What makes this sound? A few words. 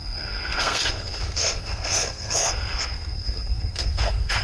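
rustling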